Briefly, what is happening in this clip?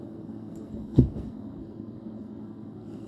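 Light rustling and clicks of a cat pawing and rubbing against a tote bag of hard plastic panels.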